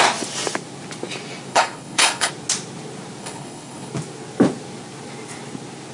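Scattered sharp taps and soft thumps of a child's hands and feet landing on a carpeted floor during a back walkover and cartwheels. The loudest come about two seconds in and again near five seconds.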